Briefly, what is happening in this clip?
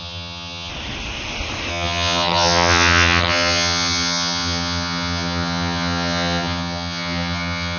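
A MAN TGM fire engine's six-cylinder diesel runs and pulls away, its engine note rising as the truck accelerates.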